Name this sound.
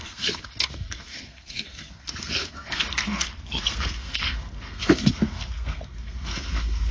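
dog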